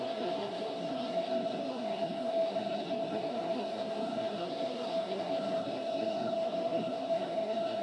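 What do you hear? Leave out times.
Helicopter in flight heard from inside the cabin.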